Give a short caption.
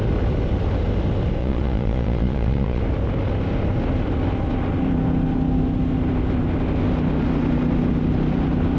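Yamaha MT-07's 689 cc parallel-twin engine running at speed on the road, mixed with steady wind rush on the camera microphone. The engine note drifts slowly up and down.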